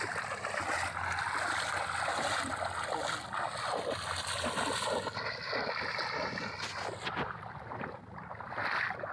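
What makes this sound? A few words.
wading splashes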